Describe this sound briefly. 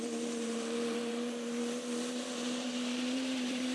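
Dodge Ram diesel pulling truck's engine at full throttle hauling the pulling sled. It cuts in suddenly as a loud, steady high drone that climbs slightly in pitch.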